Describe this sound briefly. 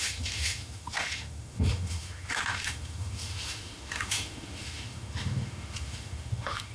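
Metal tongs clicking and scraping against a plate and a foam takeaway box as fried pieces are picked up, with a thin plastic bag rustling between the clicks. The clicks are sharp and irregular, a few of them louder than the rest.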